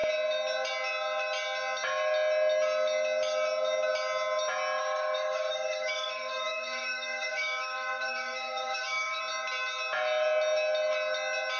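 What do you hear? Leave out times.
Bells ringing continuously.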